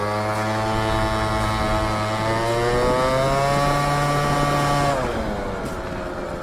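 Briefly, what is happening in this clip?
Malossi-kitted Yamaha Aerox 50 cc two-stroke scooter engine pulling away under throttle.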